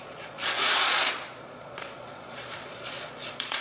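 A knife blade slicing through a sheet of paper, testing the factory edge's sharpness: a short rasping cut about half a second in, and a second, longer cut starting near the end.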